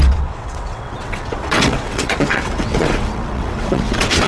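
Cab door of a Takeuchi TB335R mini excavator being worked: a heavy thud at the start, then a run of short clicks and knocks as gloved hands handle the door and fittings in the doorway.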